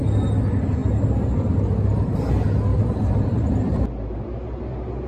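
A field of NASCAR Cup Series V8 stock cars rumbling steadily at low speed behind the pace car. About four seconds in, the sound cuts to a quieter, more distant steady engine drone.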